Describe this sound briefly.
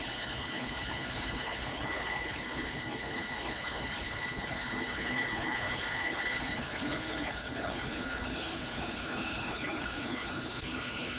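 Creality Ender 3 3D printer running a print: its stepper motors whine, the pitch gliding up and down as the print head moves, over the steady hum of the hotend fan.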